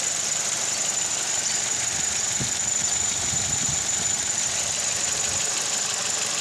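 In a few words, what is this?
car engine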